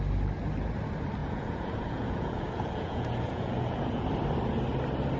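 Steady low outdoor rumble with a fainter hiss above it: background noise, with no clear single source.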